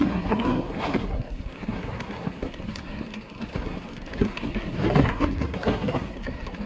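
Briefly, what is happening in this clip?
Mountain bike descending a rocky dirt trail: tyres crunching over dirt, gravel and rock, with frequent knocks and rattles from the bike over the bumps.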